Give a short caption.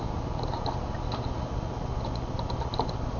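Computer keyboard keys clicking in short, irregular taps, entering drawing commands, over a steady low hum.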